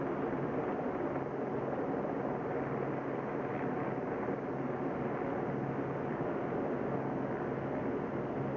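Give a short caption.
Medevac helicopter idling on the ground with its rotor turning: a steady turbine hum that holds one pitch throughout.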